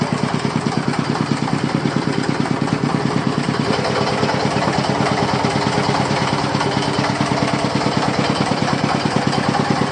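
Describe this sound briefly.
Small stationary engine driving a fish grinder, running steadily with a fast, even firing beat.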